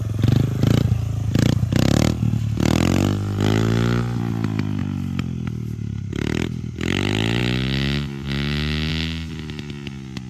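Small kids' dirt bike engine revving up and easing off repeatedly as it pulls away, its pitch rising and falling, with a few short loud bursts of noise in the first seconds. It grows fainter near the end as the bike rides off.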